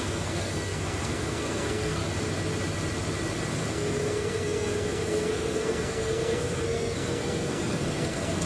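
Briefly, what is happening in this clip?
Cabin noise from a double-decker airliner's Rolls-Royce turbofan engines, heard from a window seat over the wing during the takeoff roll.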